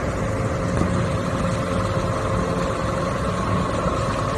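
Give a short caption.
Rotor pump paste filling machine running.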